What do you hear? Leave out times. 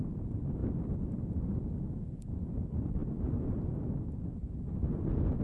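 Wind buffeting the microphone: a low rumbling noise that rises and falls in gusts.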